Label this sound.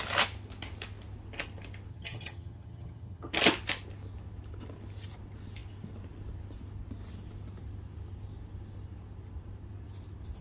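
cellophane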